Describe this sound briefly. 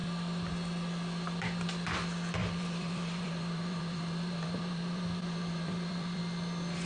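A steady low mechanical hum, like a small motor or fan running.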